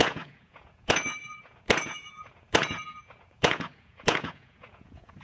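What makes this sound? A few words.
pistol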